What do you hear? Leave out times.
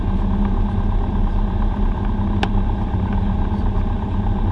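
Cessna 172's single piston engine and propeller running steadily at low taxi power, heard from inside the cabin, with a few faint sharp clicks.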